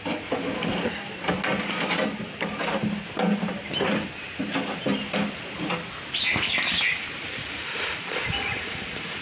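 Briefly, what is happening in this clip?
Hammer striking the top of a tin drum around a square opening cut into it for a stove: a string of irregular metallic knocks and clanks, a few of them ringing briefly.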